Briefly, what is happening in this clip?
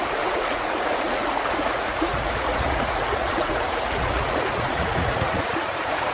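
Fast, muddy river water rushing and splashing over rocks: a steady, unbroken rush.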